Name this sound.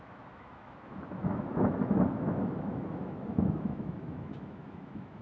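thunder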